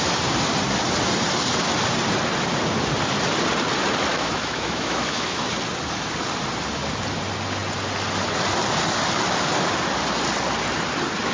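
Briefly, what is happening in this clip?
Ocean surf: waves breaking and washing in.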